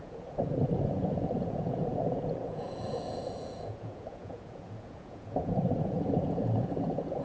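Scuba diver breathing through a regulator underwater: twice, a long bubbling exhalation is followed by a short inhale with a high, whistling hiss from the regulator.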